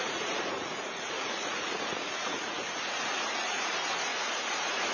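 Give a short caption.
Fast-flowing muddy floodwater rushing in a steady, loud torrent.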